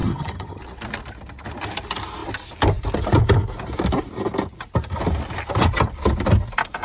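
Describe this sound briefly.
Hands working inside a van's dashboard glove-box opening, handling plastic trim and USB cables: irregular knocks, clicks and rustles.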